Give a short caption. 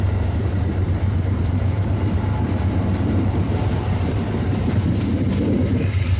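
Amtrak passenger trains at a station platform: a steady low rumble from the locomotives.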